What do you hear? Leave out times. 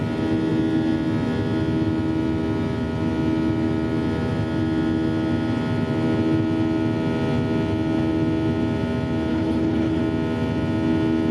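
Boeing 737-800 cabin noise during the climb after takeoff: the steady drone of its CFM56-7B turbofan engines heard inside the cabin, made of several held tones. One tone pulses slowly and evenly throughout.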